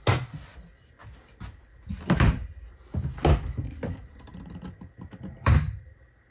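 Overhead cabinet doors on concealed hinges being swung open and shut, giving several sharp knocks a second or two apart, four of them loud.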